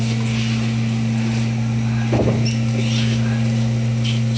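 Steady low hum, with one short metallic clink about two seconds in.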